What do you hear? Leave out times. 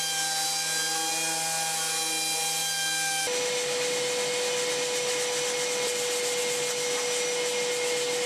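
Electric random orbital sander running steadily against a wooden guitar body.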